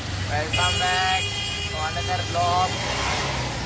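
A vehicle horn sounds once for about a second, a flat high-pitched toot, over the steady low rumble of the engine heard from inside the moving vehicle; voices talk around it.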